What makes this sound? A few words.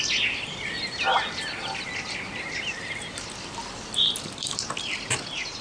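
bird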